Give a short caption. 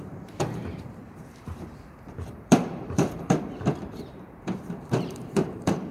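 Thumps of feet on the metal chequer-plate deck of a playground roundabout as a child steps and pushes to spin it. The knocks come irregularly.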